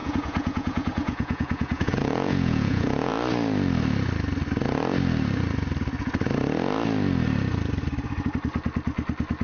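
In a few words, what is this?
motorcycle exhaust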